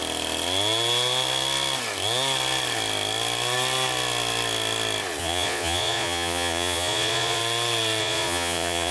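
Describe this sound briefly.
Engine-driven saw cutting wood, likely a chainsaw.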